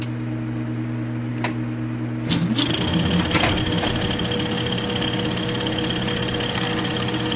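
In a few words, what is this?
hum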